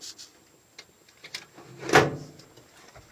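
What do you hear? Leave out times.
Scattered clicks and knocks from a flip phone being keyed and raised to the ear in a pickup's cab.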